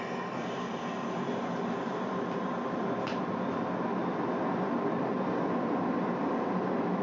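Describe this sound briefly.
Inside the passenger car of a JR West 201 series electric train pulling away.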